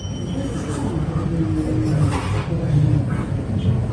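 Steady dining-room noise from people eating at a table: indistinct voices with scattered short clinks and rustles over a low rumble.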